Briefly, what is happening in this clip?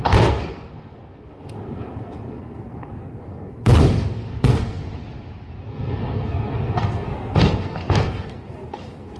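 Aerial firework shells bursting in a display: about a dozen sharp bangs at irregular intervals.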